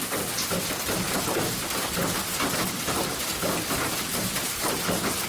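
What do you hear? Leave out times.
Rain pattering on a roof: a faint, even hiss of rainfall with scattered drops ticking.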